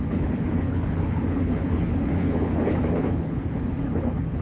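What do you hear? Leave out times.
JR Kyushu 813 series electric multiple unit running along the line, heard from inside the train: a steady low running hum with several steady tones, broken by a handful of sharp clicks.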